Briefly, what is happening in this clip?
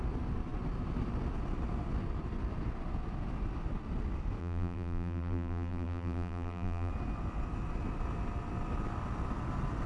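Heavy wind rush on the rider's microphone over the steady running of a Yamaha R15's single-cylinder engine in sixth gear, the bike slowing gradually from highway speed.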